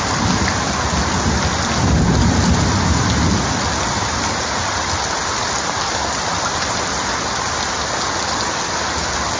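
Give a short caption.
Heavy rain falling steadily.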